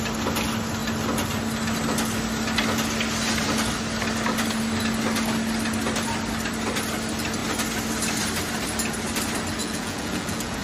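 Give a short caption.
Kugler-Womako Pro Punch automatic paper-punching machine running: a steady motor hum with a constant low drone and light, irregular clicking from the punching and feed mechanism.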